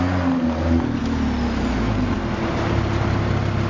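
Alfa Romeo 4C's turbocharged 1750 four-cylinder engine and exhaust at low revs as the car creeps past. The note rises briefly in the first second, then settles into a steady low drone.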